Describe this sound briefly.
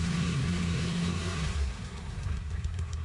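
Porsche 996 flat-six engine running through its first start-up after new tappets were fitted to cylinders 1–3, the tappet noise under check. Its pitch dips and rises again a few times.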